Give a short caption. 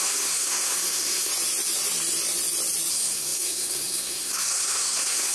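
Milk poured onto a freshly heated clay pot holding coffee powder, hissing and bubbling as it boils up and foams over into the cup.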